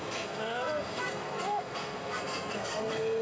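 Cabin noise of a moving bus: a steady road and engine rumble, with a steady whine coming in about two and a half seconds in. Brief fragments of passengers' voices are heard in the first half.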